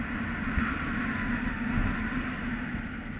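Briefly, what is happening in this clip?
Airflow of paraglider flight rushing over the microphone as wind noise, swelling and easing several times.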